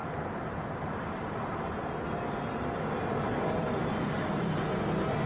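Boeing 777 jetliner's twin jet engines on approach, a steady rumble with a faint whine, growing louder as the plane comes closer.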